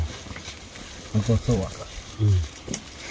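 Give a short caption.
Men's low voices in short bursts, with leafy branches rustling and a few sharp snaps of twigs as a thorny bush is pulled apart by hand.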